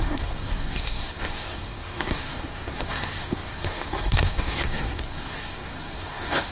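Soft, irregular rustling and clicking from a cat shifting about and grooming its fur close to the microphone, with a sharper knock about four and a half seconds in.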